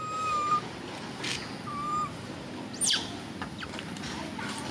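Young long-tailed macaque giving thin, whistle-like calls: two level whistles, one at the start and one about two seconds in, then a sharp high call sweeping steeply downward about three seconds in, the loudest sound.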